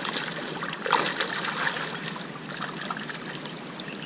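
Legs wading through shallow river water, with irregular splashes and sloshing at each step. The splashing is strongest in the first couple of seconds and softer after that.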